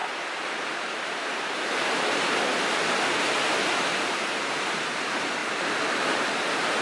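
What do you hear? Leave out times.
Ocean surf washing on the beach.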